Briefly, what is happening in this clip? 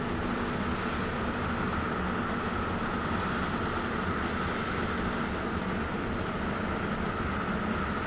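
Inside an Ikarus city bus on the move: steady engine and road noise.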